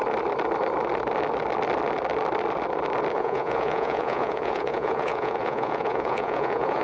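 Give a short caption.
Steady rushing noise of travel at speed: wind and road noise on the microphone, unbroken and even.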